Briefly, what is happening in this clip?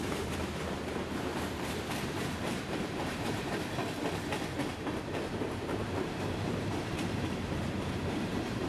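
Freight cars of a CSX train (gondolas, flatcars and tank cars) rolling steadily past at close range: a continuous rumble of steel wheels on rail, with scattered clicks as the wheels cross rail joints.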